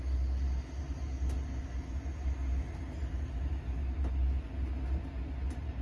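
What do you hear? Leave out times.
A steady low rumble with a thin stream of tap water running into a stainless steel sink.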